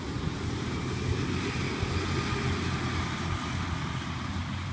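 A pack of go-karts racing past together, their small engines making a continuous mixed drone that swells slightly about a second or two in.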